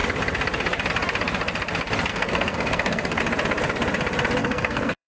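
Escorts Powertrac 435 tractor's diesel engine running steadily as the tractor drives slowly, a rhythmic diesel clatter. The sound cuts out abruptly for a moment just before the end.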